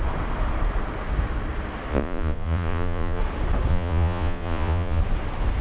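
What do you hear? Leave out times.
Aerial fireworks shells bursting.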